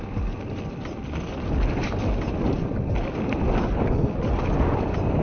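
Mountain bike riding fast down a dirt forest trail: wind buffeting the microphone over the rumble of tyres on dirt and leaves, with sharp rattles as the bike goes over bumps. It gets louder about two seconds in.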